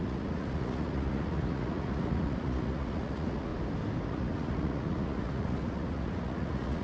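Steady wash of small surf breaking on a sandy beach, with a low wind rumble on the microphone.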